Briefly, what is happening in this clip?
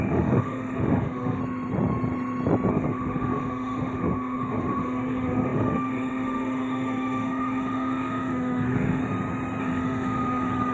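Heavy diesel road-construction machinery running with a steady droning tone.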